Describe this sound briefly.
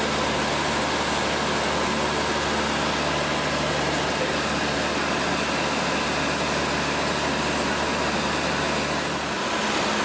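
Cabin noise inside a Cessna 150 in flight: the Continental O-200 four-cylinder engine and propeller running steadily under a hiss of wind.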